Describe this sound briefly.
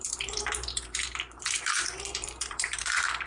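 An eggshell being cracked and pulled apart by hand over a frying pan: a string of sharp, irregular cracks and crunches.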